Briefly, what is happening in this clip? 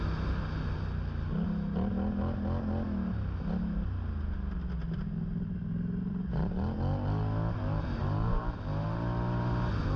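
Engine of an off-road vehicle revving up and easing off repeatedly, its pitch rising and falling with the throttle, with steadier running in between.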